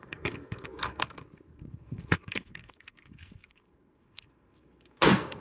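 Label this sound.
rifle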